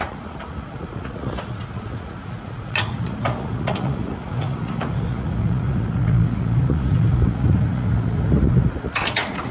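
Crescent wrenches clicking against a brass service tee and fan cycle switch as the tee is tightened onto a liquid-line service port: a few sharp metal clicks about two and a half to three and a half seconds in and a quick cluster near the end. Under them runs a steady low hum that grows louder in the second half.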